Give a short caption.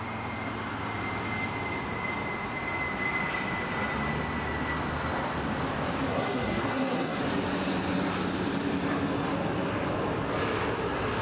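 Airbus A320 jet engines at takeoff thrust as the airliner climbs out.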